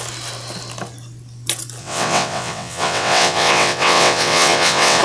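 Plastic crinkling and rustling mixed with many small hard clicks and clatters, as a hand rummages through a box of fidget spinners covered with a plastic bag. It starts faintly and becomes busy and louder about one and a half seconds in.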